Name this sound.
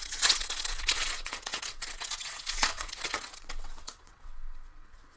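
foil wrapper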